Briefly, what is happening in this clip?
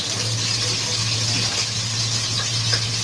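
Hot oil sizzling steadily as capelin fry, with a few faint crackles and a steady low hum underneath.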